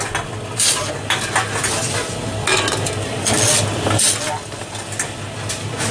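Tomra T-710 reverse vending machine taking in returned bottles: a steady low hum from its conveyor under the clatter of containers moving and knocking inside, with three sharp knocks as bottles go through. Each bottle is accepted and counted.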